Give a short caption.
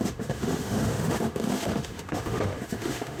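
A cardboard box being cut open with scissors and its flaps pulled back: irregular scraping, clicks and rustling of cardboard and plastic wrap.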